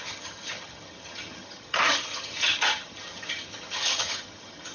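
Plastic snack wrapper crinkling in short crackles as a small packet is pulled open by hand, the loudest crackle about two seconds in.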